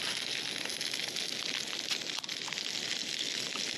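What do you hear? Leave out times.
Sausages frying in oil in a pan on a gas-canister camping stove: a steady sizzle with scattered crackles and spits. A single sharp snap.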